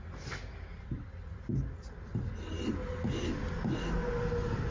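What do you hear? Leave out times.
A flat hand hone scraping in strokes along the steel edge of a HYTEST axe bit, honing the freshly filed bevel, with several sharp knocks in between.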